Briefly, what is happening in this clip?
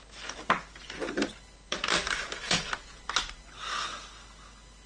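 Plastic CD jewel cases handled on a wooden table: a string of sharp clicks and knocks as the cases are picked up, flipped and set down.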